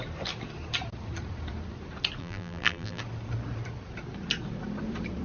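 Close-up eating sounds of chicken nuggets being bitten and chewed: about a dozen sharp crunches and mouth clicks at irregular intervals, over a low steady hum.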